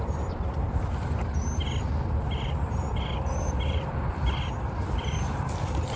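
Gravity hammer (a rubber dog chew-toy on a thick nylon cord) whistling as it is swung round: six short whistles about two-thirds of a second apart, starting about one and a half seconds in. Near the end, a sharp knock with a brief ring as the weapons meet.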